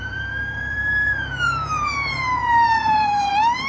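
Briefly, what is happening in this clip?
Emergency vehicle sirens.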